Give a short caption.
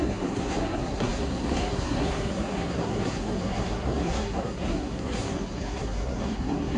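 New York City subway train rolling along the platform, its wheels clicking over the rail joints and squealing.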